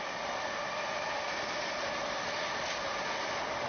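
Greater Anglia passenger train passing through the station at speed without stopping: steady wheel-on-rail noise from the coaches with a few steady tones in it.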